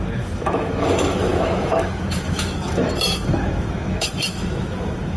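Cutlery clinking against dishes at a meal: a few sharp, ringing clinks, the loudest pair about three and a half seconds in, over a steady low background hum.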